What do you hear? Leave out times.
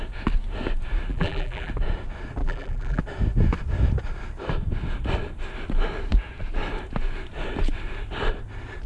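A hiker panting hard while climbing steep stairs fast, close to the camera microphone.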